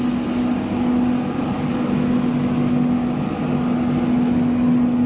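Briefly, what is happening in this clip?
LNER Class 91 electric locomotive hauling Mk4 coaches along the platform: a steady electric hum from the locomotive that fades as it draws away, under the rolling noise of the coaches passing.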